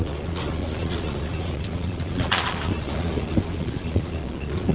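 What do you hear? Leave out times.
Fishing boat's engine running with a steady low drone.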